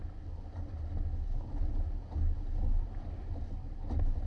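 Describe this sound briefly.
Wind buffeting the microphone in a heavy, uneven rumble over the rush of water along the hulls of a Hobie Tandem Island sailing trimaran under way, with a sharper splash now and then.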